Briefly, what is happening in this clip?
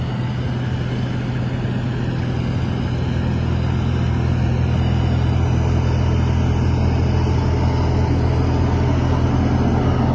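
Jensen trailer-mounted wood chipper's engine running steadily with a deep, even drone, slowly growing louder.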